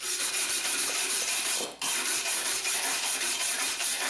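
Hand wire brush scrubbing rust off a steel plate in rapid back-and-forth strokes, pausing briefly about two seconds in. This is surface cleaning of the rusty plate before welding.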